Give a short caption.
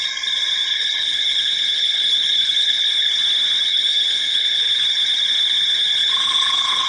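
A steady, high-pitched night chorus of insects trilling without a break.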